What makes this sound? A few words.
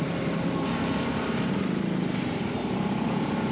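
vehicle engine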